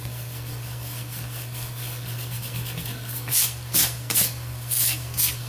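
Eraser rubbing on drawing paper: quiet at first, then a quick run of about six short strokes in the second half.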